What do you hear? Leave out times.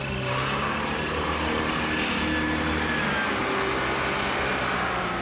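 A UAZ-469 off-roader's engine revving up and down again and again as it drives through slushy mud and snow, its pitch rising and falling several times.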